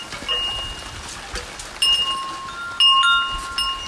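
Wind chimes ringing: several clear tones struck at irregular moments, each ringing out for up to a second, with rain tapping lightly on an umbrella underneath.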